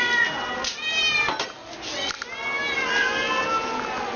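Several domestic cats meowing over one another, a run of long, drawn-out meows, as the hungry cats beg for food at feeding time.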